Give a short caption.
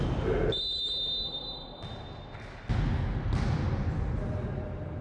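Basketball game sounds in an echoing gym: the ball bouncing and thumping, players moving on the wooden floor and voices in the hall, broken by several abrupt cuts.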